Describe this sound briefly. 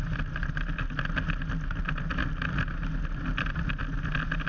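Steady, loud noise of a bobsleigh running down an ice track at speed: steel runners on the ice and air rushing past the sled.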